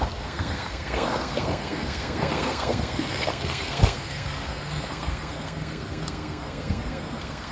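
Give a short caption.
Floodwater splashing and sloshing as someone wades through a flooded street, the water surging irregularly with the steps.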